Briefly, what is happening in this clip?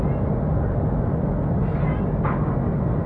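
Steady low rumble of the Cumbre Vieja fissure eruption heard from a distance: a continuous deep roar of the erupting vent with no letup.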